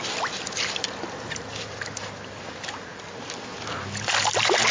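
Water splashing as a hooked crappie is netted beside a kayak. Quiet lapping gives way about four seconds in to a loud burst of splashing that lasts about a second.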